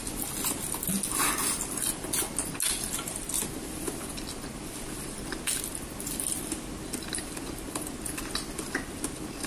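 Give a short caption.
Close-miked chewing of soft vegetable pasta and a meatball: wet mouth smacks and clicks at irregular intervals over a low, steady background hum.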